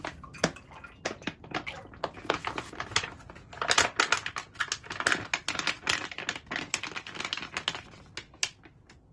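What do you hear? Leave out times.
A plastic pouch crinkling and crackling in quick, irregular clicks as it is squeezed to pour liquid into a pot of water.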